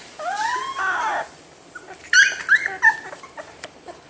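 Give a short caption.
A litter of young puppies whimpering and crying, many overlapping high cries that rise and fall in pitch.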